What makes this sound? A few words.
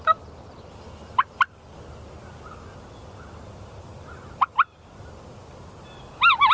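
wild turkey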